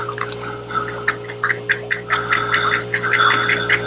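A small paintbrush tapping and scratching on paper in quick, irregular dabs as tree shapes are painted in, over a steady low hum.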